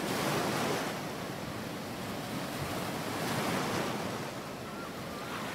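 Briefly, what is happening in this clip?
Ocean surf.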